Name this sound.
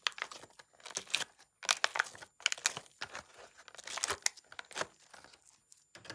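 slime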